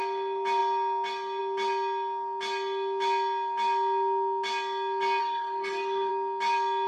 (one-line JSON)
{"title": "CULT/Monastery Nea Moni Chios", "date": "2014-06-12 17:00:00", "latitude": "38.37", "longitude": "26.06", "altitude": "441", "timezone": "Europe/Athens"}